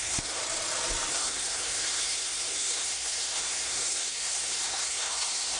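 Kitchen faucet running steadily into a glass bowl in a stainless steel sink, the water splashing onto a wool skein being rinsed by hand.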